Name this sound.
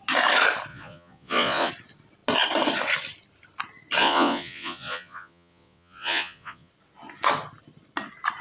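spatula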